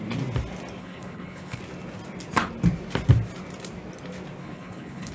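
A few brief rustles and taps, about three around the middle, from gloved hands handling foil trading-card packs and a plastic card sleeve.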